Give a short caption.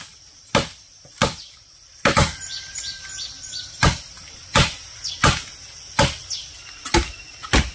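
Steady high drone of insects, with a few short chirps.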